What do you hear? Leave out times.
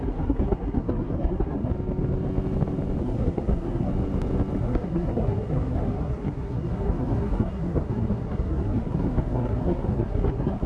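A small boat's outboard motor running steadily with the boat underway, and wind buffeting the microphone.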